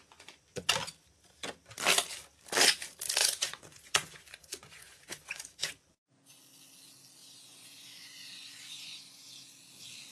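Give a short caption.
Slime being played with by hand: separate sharp pops and squelches as glittery slime is pressed through a wire mesh.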